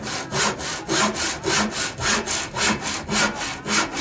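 Rhythmic saw-like rasping strokes, about three a second.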